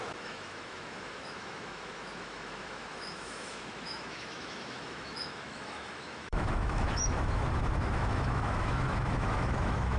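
Steady outdoor rushing noise with a few faint bird chirps. About six and a half seconds in it jumps abruptly to a much louder rush with a heavy low rumble.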